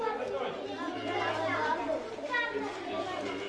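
A group of children chattering, many voices overlapping at once. It cuts in suddenly from dead silence a moment after the start.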